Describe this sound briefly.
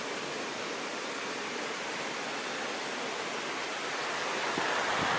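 Steady rushing of a nearby river.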